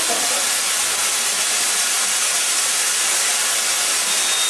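Concept security smoke-screen generator discharging dense fog: a loud, steady hiss of the jet, with a thin high whistle joining near the end.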